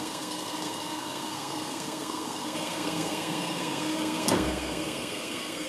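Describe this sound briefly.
TOS BUAJ 28 cylindrical grinder running.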